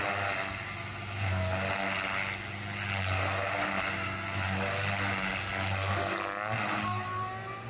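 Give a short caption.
Goblin 380 electric RC helicopter flying, its brushless motor and rotor giving a steady hum with a whine on top. The whine's pitch keeps gliding up and down and the loudness swells and dips as the rotor is loaded and unloaded.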